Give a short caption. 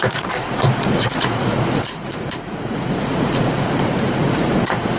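Light clicks, taps and scrapes of a metal torch being handled and seated in a scope-mounted tri-mount ring.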